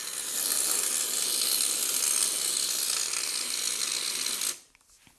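Aerosol can of whipped cream spraying cream into a mug: a steady hiss that runs for nearly five seconds and then cuts off sharply.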